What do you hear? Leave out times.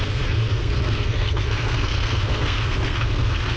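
Wind buffeting the microphone of a camera riding along on a moving bicycle.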